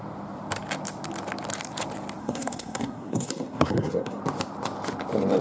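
Trading cards and foil card-pack wrappers being handled, rustling and crinkling in a string of irregular small crackles and taps.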